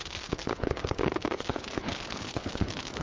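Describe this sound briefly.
A 19-shot 500-gram consumer firework cake ('Heavy Metal') firing: shots launching one after another and bursting, with dense crackling that runs on without a break.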